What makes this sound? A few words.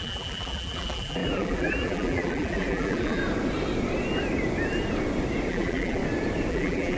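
birds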